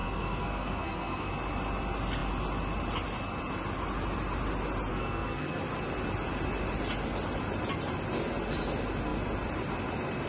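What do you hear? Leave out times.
Paper coffee filter bag making machine running at production speed: a steady dense mechanical clatter with a faint constant high whine and scattered short clicks.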